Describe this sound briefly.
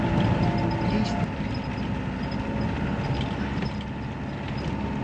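Vehicle in motion heard from inside the cabin.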